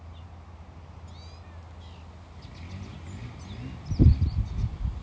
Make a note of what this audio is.
Soundscapes > Nature
Farm ambience 04/06/2024
ambiance, birds, rural, field-recording, farm, countryside, nature, rooster